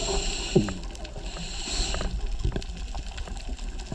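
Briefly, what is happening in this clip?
Scuba breathing recorded underwater.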